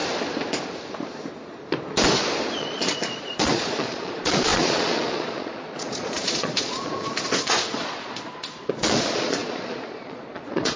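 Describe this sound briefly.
Fireworks bursting overhead.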